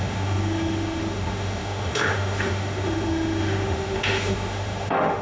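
A few sharp clicks and knocks of a plastic spice container being handled and shaken over a bowl, over a steady low kitchen hum.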